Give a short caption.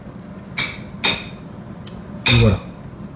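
A few brief, light rustling clicks from poppy seeds being sprinkled by hand onto raw cracker dough on a dehydrator tray.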